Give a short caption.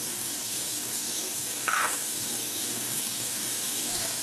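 Chopped onion sizzling as it fries in hot oil in a non-stick pan, the sizzle growing gradually louder.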